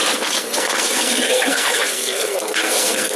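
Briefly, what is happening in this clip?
Metal ladle scraping and clattering against a large aluminium cooking pot as chopped vegetables and spices are stirred and tossed.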